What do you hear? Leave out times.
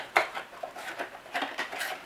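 Cardboard retail box of an Intel processor being opened by hand and its cardboard insert slid out.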